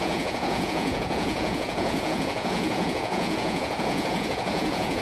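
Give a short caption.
Vande Bharat Express electric train set passing at speed close by, a loud, steady rush of air and wheel clatter.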